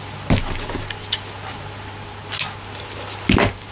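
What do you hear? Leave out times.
Hand tools and craft bits knocking and clicking against a tabletop: four sharp knocks.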